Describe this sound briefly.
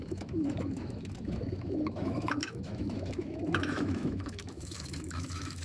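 Racing pigeons cooing in the crates of a pigeon transport trailer while water runs along the drinking trough.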